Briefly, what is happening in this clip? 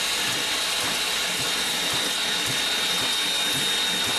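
Steam hissing steadily from Norfolk & Western No. 475, a 4-8-0 steam locomotive, standing in steam.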